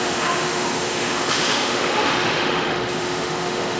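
Stainless-steel honey extracting machinery running with a loud, steady hum and whir, with two sharp metal clanks, one midway and one near the end, as the honeycomb frames are handled.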